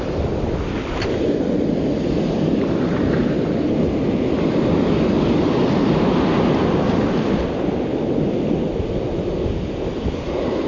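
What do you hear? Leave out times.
Ocean surf breaking and washing in close at hand, a steady rush of whitewater, with wind rumbling on the microphone.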